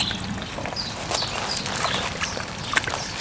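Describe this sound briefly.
Boston Terrier snapping and slurping at the surface of a koi pond.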